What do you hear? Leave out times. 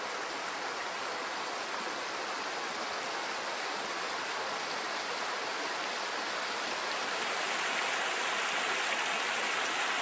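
Río Bonito flowing.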